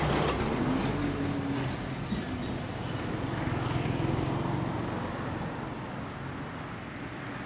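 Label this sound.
motorcycle engine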